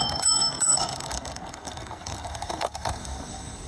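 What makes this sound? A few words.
bicycle bell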